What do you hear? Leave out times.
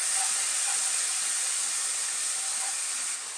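Spice paste sizzling with a steady hiss in a nonstick wok as a little water hits it, stirred with a wooden spatula: the masala being fried down.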